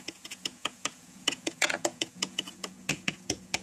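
Rapid, irregular small plastic clicks and taps, several a second: a toy doll's plastic base knocking against the floor and furniture of a plastic dollhouse as it is handled and moved along.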